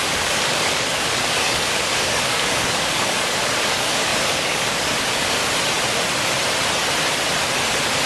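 Wide tiered waterfall pouring over rock ledges into a pool: a loud, steady rush of falling water.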